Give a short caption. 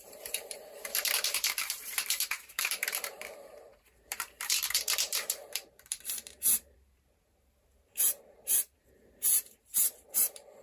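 Hammerite metal paint aerosol can being shaken.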